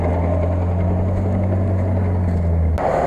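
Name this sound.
vehicle engine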